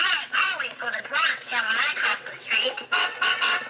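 Mattel See 'N Say Safe 'N Sound talking toy playing its recorded voice message after its lever is pulled: a thin, lo-fi voice whose pitch wobbles throughout.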